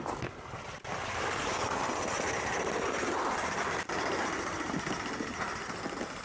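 Gauge 1 live steam tank locomotive running on garden railway track with a steady hiss and rush of steam. It is loudest as it passes close and fades as it pulls away. A few sharp knocks sound right at the start.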